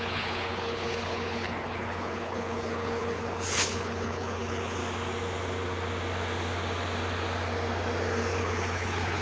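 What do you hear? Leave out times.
VIA Rail passenger train's diesel locomotive running with a steady drone.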